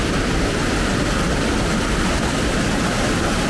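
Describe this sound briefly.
Rushing water of a small waterfall, steady and even, pouring between large boulders into rock pools.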